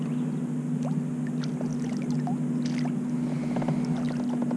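Small splashes, clicks and knocks of a hooked largemouth bass being played up beside a plastic fishing kayak and a landing net dipping into the water, over a steady low hum. A quick run of ticks comes a little before the end.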